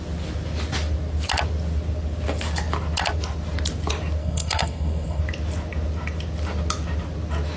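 A Rottweiler snapping its jaws at a hand held in its face: three sharp double clacks about a second and a half apart, over a steady low hum.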